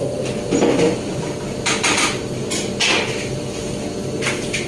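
Short metallic knocks and clatters of cooking pots and lids being handled on an electric stovetop, about seven in all with the loudest about three seconds in, over a steady hum.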